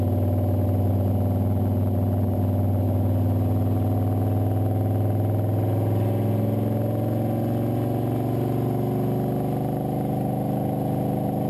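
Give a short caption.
Blueprint Engines 540 big-block Chevy V8 pulling the truck down the road, heard from underneath with the exhaust and road noise close to the microphone. The engine note holds steady.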